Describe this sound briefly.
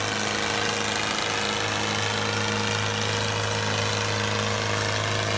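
Tractor diesel engines, a Mahindra Arjun 555 DI and a John Deere 5310, working under heavy load against each other in a tug-of-war.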